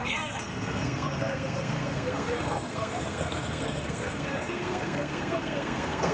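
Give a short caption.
Egg parathas frying in oil on a flat street-stall griddle, a steady sizzle under background street noise and indistinct voices.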